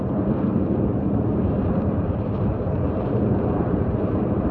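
Jet noise from a tight formation of Blue Angels F/A-18 jets flying overhead: a loud, steady rushing sound that builds slightly at the start.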